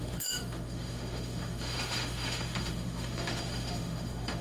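Cream sauce sizzling in a frying pan while spaghetti is tossed and stirred through it. A single sharp, ringing clink comes about half a second in and is the loudest sound.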